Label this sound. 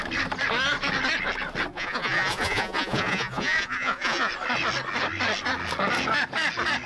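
duck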